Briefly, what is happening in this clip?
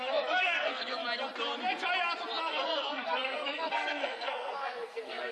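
Several people talking over one another, close by: the casual chatter of a small group during a break in play.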